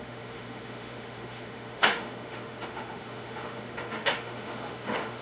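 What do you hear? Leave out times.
Metal lathe being handled to change its speed setting: scattered light metal clicks and knocks over a steady low hum.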